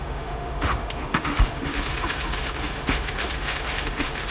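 Paper name slips rustling and crackling in a bucket as a hand drops one in and stirs them around, with many small quick clicks that grow denser after about a second and a half.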